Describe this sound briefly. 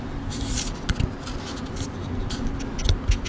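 Close handling noise from a hand gripping and adjusting the camera: quick clicks, knocks and scraping rustles. Underneath it, the steady warm idle of a 1973.5 Porsche 911T's air-cooled flat-six.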